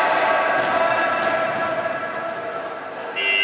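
Basketball game noise in a sports hall: a ball bouncing and voices on the court. Then, about three seconds in, the end-of-game buzzer starts, a steady high-pitched tone.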